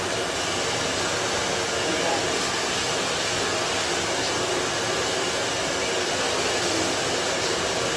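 A steady hiss of rushing air from a running blower, even in level throughout.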